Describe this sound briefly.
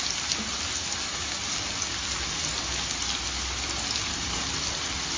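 Finely chopped onion frying in hot oil in a non-stick pan: a steady sizzle with many fine crackles, the onion at the stage of being fried toward light brown.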